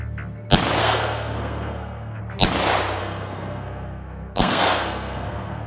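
Three shots from a 1911-style pistol chambered in .22 Long Rifle, about two seconds apart, each a sharp crack followed by a long echo that fades over a second or more.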